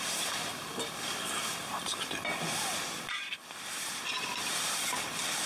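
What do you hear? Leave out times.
Chopsticks clinking and scraping in a metal camp bowl of hotpot.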